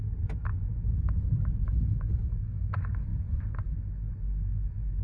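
Ford Courier van's 1.5-litre, 100 hp engine and road noise heard from inside the cabin while driving: a steady low rumble, with a few light clicks and knocks.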